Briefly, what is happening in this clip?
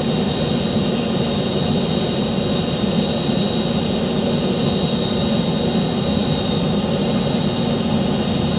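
Steady turbine-like whine over a constant rumble, the running noise of aircraft and ground equipment on an airport apron during refuelling.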